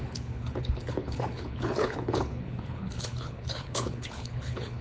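King crab legs being cut open with kitchen scissors and picked apart, and the meat chewed: scattered soft crunches, snips and clicks of shell.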